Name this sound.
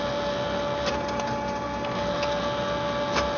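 machinery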